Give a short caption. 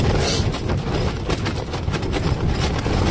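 Irregular knocks, rustles and clatter from a pop-up ice-fishing tent's fabric flapping and shaking in gusty wind.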